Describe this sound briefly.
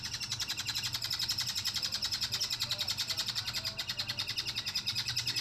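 Male greater green leafbird (cucak ijo) singing loudly. It gives bursts of quick, sharp, high notes.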